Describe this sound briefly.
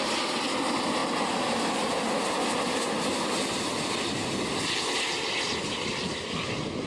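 Airbus A350-941's Rolls-Royce Trent XWB turbofan engines on landing approach.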